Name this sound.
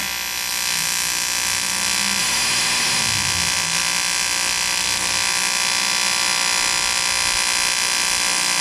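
TIG welder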